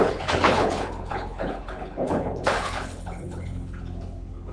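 Furniture and household objects rattling and knocking in a room shaken by an earthquake, loudest in the first three seconds and then dying down to a low hum.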